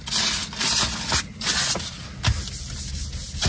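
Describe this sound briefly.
Rustling, crinkling and small clicks of packaging being handled and a wipe packet torn open, with a cloth rubbing over a car's touchscreen.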